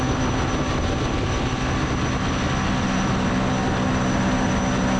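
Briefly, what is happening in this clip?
Mini jet boat's supercharged Rotax engine running steadily at speed under a constant rushing noise.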